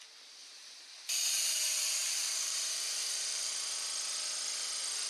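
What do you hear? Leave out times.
Blackpool Balloon double-deck tram passing close by.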